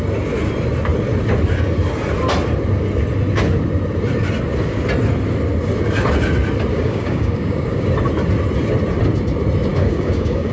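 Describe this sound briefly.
Empty freight wagons rolling past at close range: a steady low rumble of steel wheels on the rails, with scattered sharp clicks and clanks.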